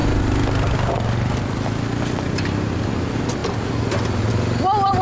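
Side-by-side utility vehicle (Gator) engine running at a steady low drone, starting abruptly with the cut at the start; a short spoken voice comes in near the end.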